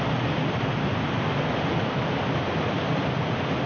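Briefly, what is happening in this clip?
Water pouring over a stepped river weir.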